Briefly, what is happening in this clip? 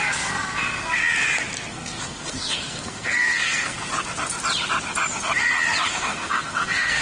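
A pit bull panting and chewing at a raw whole chicken.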